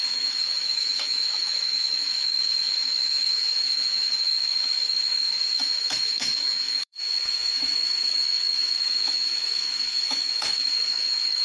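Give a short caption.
A steady high insect drone of tropical forest, with scattered sharp knocks of work on a bamboo treehouse frame.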